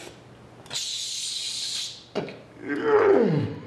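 A man's loud hissing exhale lasting about a second, followed by a groan that slides down in pitch, as he pushes a cable tricep pushdown down: the forced breath out on the effort of the rep.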